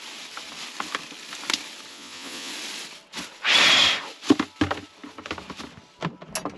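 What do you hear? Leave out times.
Thin clear plastic bag crinkling and rustling as it is handled and fitted as a liner over a small bin.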